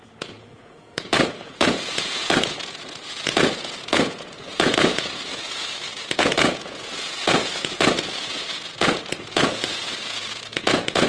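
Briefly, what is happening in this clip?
A 100-shot, 1-inch firework cake firing shot after shot.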